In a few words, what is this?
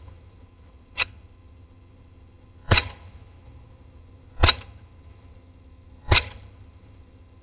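suppressed pistol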